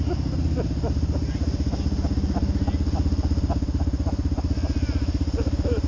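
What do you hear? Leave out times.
Motorcycle engine idling steadily while the bike stands still.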